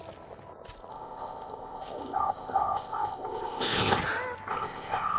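Crickets chirping in a steady pulsing rhythm, about two high chirps a second. There are a few short gliding notes over them and a brief swish about three and a half seconds in.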